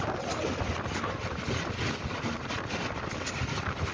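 Passenger train running on the line, heard from on board: a steady rumble and rattling clatter of the coach on the track, with wind buffeting the microphone.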